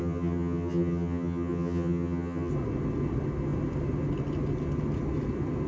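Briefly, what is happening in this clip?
Steady drone of a passenger airliner heard from inside the cabin in flight: engine and airflow noise with a strong low hum, unchanging throughout.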